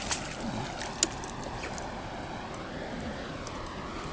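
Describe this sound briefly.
Water sloshing and splashing against a kayak.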